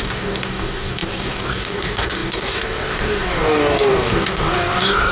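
Hard white plastic storage baskets clicking and knocking as they are handled, stacked and set down, in a string of sharp separate taps. A drawn-out wavering call sounds faintly in the background near the end.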